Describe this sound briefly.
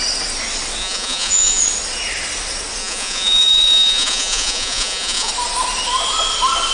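Bird calls.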